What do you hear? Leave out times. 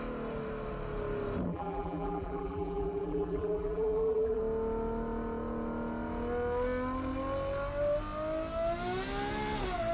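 Ferrari 812 GTS's 6.5-litre V12 through a Novitec aftermarket exhaust, heard from inside the cabin, accelerating hard through the gears: the engine note climbs, drops back at a few quick upshifts and pulls on to a high pitch.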